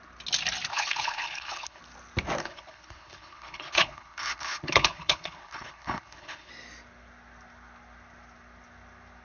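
Water poured from a plastic jug into a plastic Solo cup for about a second, starting about half a second in, followed by three sharp knocks over the next few seconds as the cup and pH pen are handled.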